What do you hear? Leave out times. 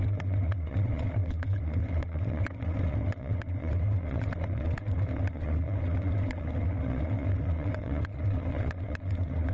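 Steady low drone and rumble of a seat-post-mounted GoPro Hero 2 in its waterproof housing as a bicycle rolls along a wet paved path, with many small clicks and knocks running through it.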